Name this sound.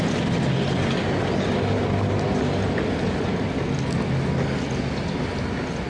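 traffic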